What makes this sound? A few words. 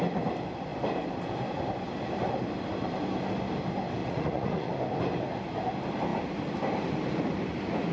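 train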